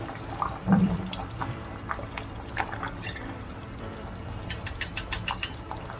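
Fish sauce poured from a bottle into a metal ladle held over a pot of simmering coconut-milk curry, with small liquid clicks and drips. There is a thump about half a second in and a run of short clicks near the end.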